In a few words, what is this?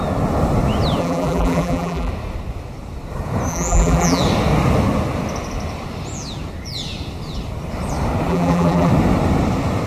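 sea waves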